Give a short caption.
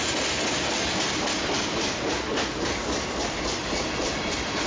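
Freight train of tank cars and covered hoppers rolling past close by: a steady, loud rumble of steel wheels on rail, with clickety-clack as the wheels cross the rail joints.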